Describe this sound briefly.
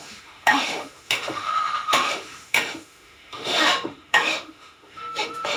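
Metal spatula scraping and knocking against a wok as chopped chilies and tomatoes are stir-fried.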